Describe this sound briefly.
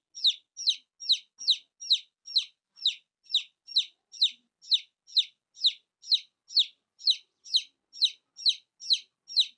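Baby chicks peeping.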